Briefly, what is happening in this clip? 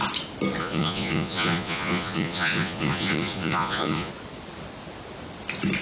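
A metal spoon stirring warm jelly mixture with fresh mango pieces in a glass bowl.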